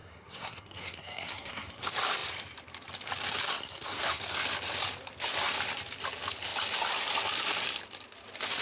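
Clear plastic bag crinkling in irregular bursts as it is handled and turned over.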